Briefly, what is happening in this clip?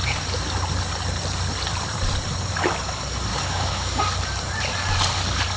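Shallow creek water trickling steadily, with scattered small splashes and rustles as hands work in the water among the grass.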